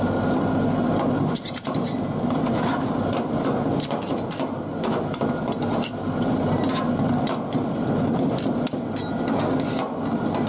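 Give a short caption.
Metal spatulas chopping and scraping tomato against a flat aluminium cold pan.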